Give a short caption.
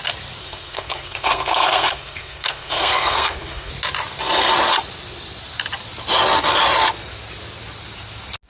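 Round file being pushed by hand across the cutting teeth of a Stihl 070 chainsaw chain to sharpen it.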